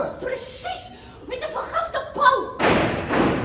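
Actors speaking on stage, then a sudden loud thump about two and a half seconds in that rings on for just under a second.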